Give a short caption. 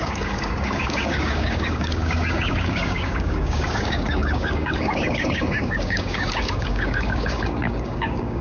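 Mute swans feeding in shallow water at the edge of reeds.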